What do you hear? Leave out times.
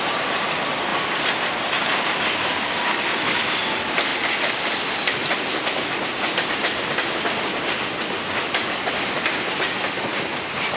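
R62A subway train pulling into the station alongside the platform: steady wheel-on-rail rumble with rapid clickety-clack of wheels over rail joints and faint metallic squeals.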